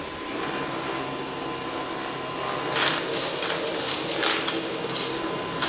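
Dyson V11 cordless stick vacuum with its High Torque cleaner head running on a hardwood floor, a steady whine with rushing air. From about three seconds in come sharp, irregular clicks and rattles as pieces of chunky cat litter are sucked up.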